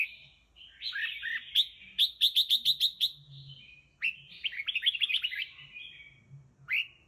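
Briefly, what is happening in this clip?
Caged red-whiskered bulbul singing.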